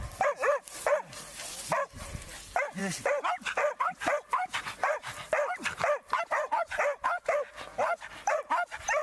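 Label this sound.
dog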